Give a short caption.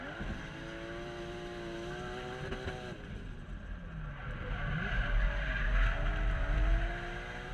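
Toyota JZX90 Chaser drift car's engine heard from inside the cabin.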